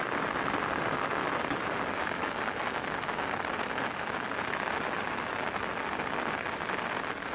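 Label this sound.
rain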